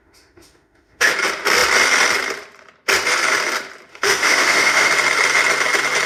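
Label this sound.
blender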